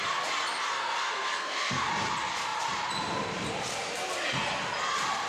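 Crowd in a packed school gymnasium, many voices talking and shouting at once, echoing in the hall. A few dull thumps come through, one about one and a half seconds in and another about four seconds in.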